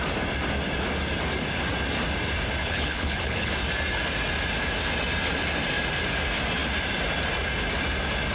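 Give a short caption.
Freight train of open gondola wagons rolling steadily past: a heavy low rumble with wheels clattering over rail joints, and a steady high-pitched squeal running through it.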